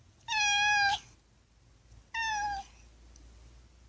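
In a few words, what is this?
cat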